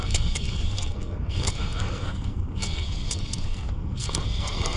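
Fly reel being cranked in spurts of about a second with short pauses, a whirring, clicking ratchet, while line is brought in on a hooked fish. Wind rumbles on the microphone throughout.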